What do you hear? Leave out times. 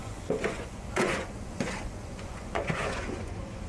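Long wooden paddle knocking and scraping against the side of a large metal cooking pot as a thick mixture is stirred: a string of irregular knocks.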